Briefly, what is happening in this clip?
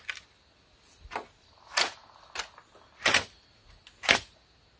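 Bamboo being split and worked with a knife: sharp, irregular cracks and snaps.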